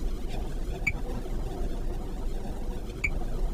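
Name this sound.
touchscreen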